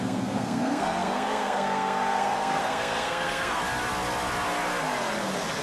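Vehicle engine accelerating hard: its pitch climbs about half a second in, holds high, then falls away near the end.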